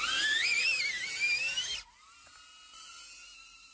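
DJI Avata FPV drone's motors and ducted propellers spinning up for a hand launch: a loud, wavering whine climbing in pitch. About two seconds in it drops suddenly to a much fainter steady hum.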